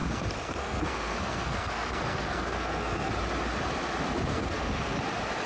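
Steady rushing of falling water from a waterfall, an even unbroken noise.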